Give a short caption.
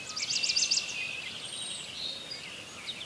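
Woodland ambience: small birds chirping and singing over a steady background hiss.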